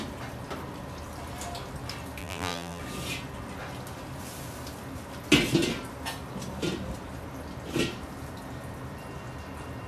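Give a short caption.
Irregular metal clanks and scrapes of a wire strainer and ladle against a large carbon-steel wok and steel pots as deep-fried pork is lifted out of the oil and drained.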